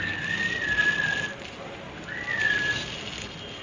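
Two long whistled notes. The first rises at the start and is held for about a second and a half. The second, shorter one comes about two seconds in and falls slightly.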